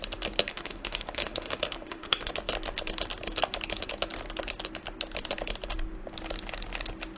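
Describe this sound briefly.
Continuous fast typing on an HHKB Professional 2 keyboard with 45g Topre electrocapacitive switches (lubed sliders) and PBT keycaps: a dense stream of keystrokes with a few brief pauses.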